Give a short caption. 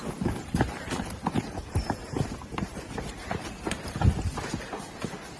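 Several people running on wet pavement.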